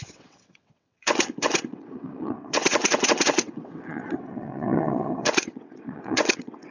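Semi-auto DPM light machine gun firing 7.62x54R, one shot per trigger pull: a pair of shots, a quick string of shots about two and a half seconds in, then single shots roughly a second apart, each followed by echo.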